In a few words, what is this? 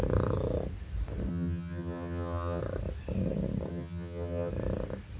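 cat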